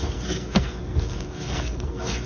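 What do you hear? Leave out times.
Hands working a wet bread dough on a floured countertop, tucking it under and smoothing it. The sound is faint and uneven: soft rubbing and scraping with a few light knocks against the counter.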